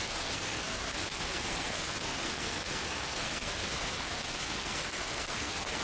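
A steady, even hiss with a few faint scattered ticks.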